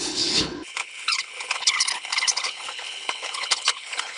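A hand wire brush scrubbing a cracked cast iron exhaust manifold, cleaning the metal for welding, for the first second or so. After a sudden change, scattered clicks, clinks and short scrapes follow as tools are handled.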